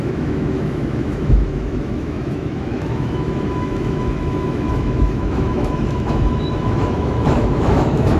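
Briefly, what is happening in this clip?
R142A subway train running between stations, heard from inside the car: a steady rumble with rail clatter.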